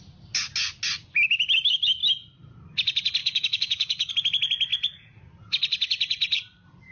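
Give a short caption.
White-rumped shama singing: loud bursts of rapid, rattling repeated notes alternate with sliding whistled phrases.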